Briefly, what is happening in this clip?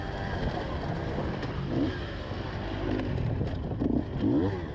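Two-stroke enduro motorcycle engine revving up and down over and over as the bike is ridden along a rough dirt trail.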